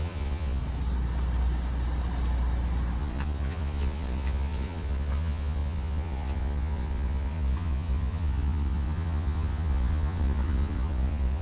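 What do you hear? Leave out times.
MAN TGX 510 truck's straight-six diesel engine running under way, a steady low rumble with road noise.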